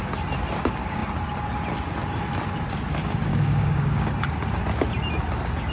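Steady light rain falling on a wet wooden deck, with a few sharp drips tapping close by, the loudest about half a second in. A low rumble swells briefly around three and a half seconds in.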